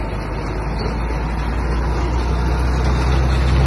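Boat engines idling: a steady low hum under an even hiss.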